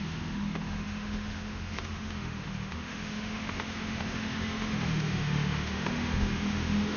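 Drizzle falling as an even hiss with a few faint ticks, over the steady low hum of a motor vehicle engine.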